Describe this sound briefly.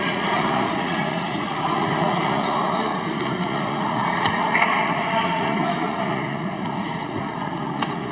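Indistinct murmur of many voices chattering in a large parliamentary chamber, a steady low hubbub with no single voice standing out.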